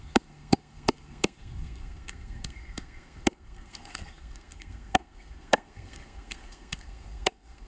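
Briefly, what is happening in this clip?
A knife chopping a snake into pieces on a round wooden chopping block, each stroke a sharp knock of the blade into the wood.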